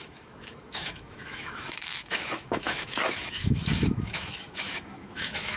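Aerosol spray paint can hissing out green paint in a quick series of about ten short bursts.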